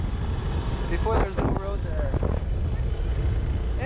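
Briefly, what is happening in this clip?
Motorcycle riding along a road: its engine running steadily under heavy wind rush on the microphone.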